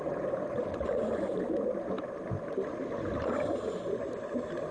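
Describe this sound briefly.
Underwater sound.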